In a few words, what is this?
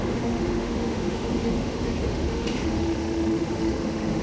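train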